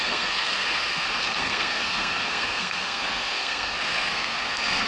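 Shallow river water running steadily over rocks in a riffle, an even rushing, with one faint click a little past two and a half seconds in.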